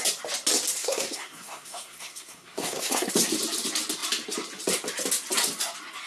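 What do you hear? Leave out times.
A French bulldog puppy and an Old English sheepdog playing: scuffling, claws clicking on a tile floor, and short dog vocalisations in uneven bursts.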